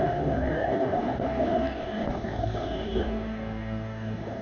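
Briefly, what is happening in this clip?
Scuba diver's exhalation bubbles heard underwater.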